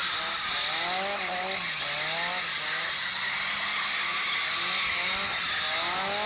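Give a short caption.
Two cars drifting around each other, their engines revving hard with the pitch climbing and dropping again and again over a steady hiss of spinning tyres.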